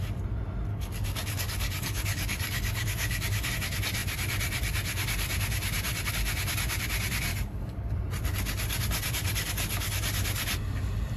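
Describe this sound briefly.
Onion being rubbed back and forth on a plastic grater: a steady rasping in long stretches broken by short pauses.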